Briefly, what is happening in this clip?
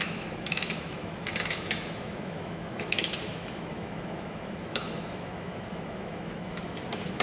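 Ratcheting wrench clicking in short runs while a plug is worked in a manual transmission case.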